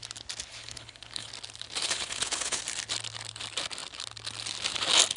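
Clear plastic bag crinkling and crackling as it is handled and pulled open, loudest about four and a half seconds in.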